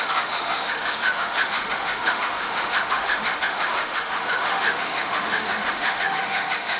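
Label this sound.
target carrier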